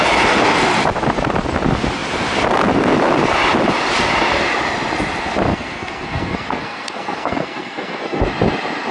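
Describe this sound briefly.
A Class 66 diesel locomotive hauling a train of tank wagons passes close by: the engine and the wagons' wheels clatter and knock over the rail joints.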